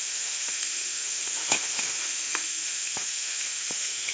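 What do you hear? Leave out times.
Flour-coated chicken pieces deep-frying in hot oil.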